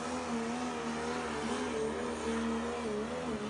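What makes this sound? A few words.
truck engine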